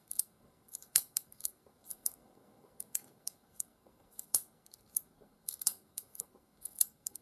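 Small, sharp, irregular clicks and snips from objects being handled on a desk, about two or three a second.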